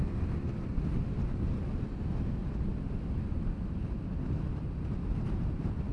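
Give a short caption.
Steady wind rush on the microphone over a motorcycle's engine and road noise while riding at motorway speed.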